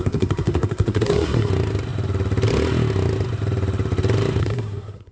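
Sport motorcycle's exhaust blowing through a plastic jug fitted over the silencer tip. The engine runs with a quick, even pulse, is revved up and back down several times, and stops about four and a half seconds in.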